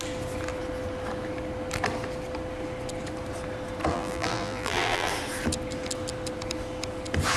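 Hand work at a car door: a few light clicks and taps, then a short loud hiss about four and a half seconds in, the loudest sound. Cloth rubbing strokes start near the end, all over a steady faint hum.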